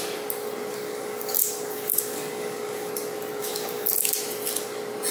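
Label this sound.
adhesive dots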